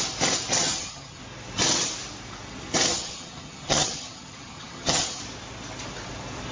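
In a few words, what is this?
impact wrench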